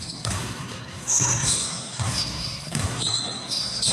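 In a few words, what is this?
basketball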